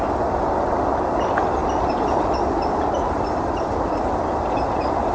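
Great grey shrike singing: a run of short, high notes, about three or four a second, from about a second in until about four and a half seconds in, over a steady low background rumble.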